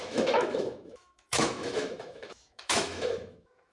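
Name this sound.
toy blaster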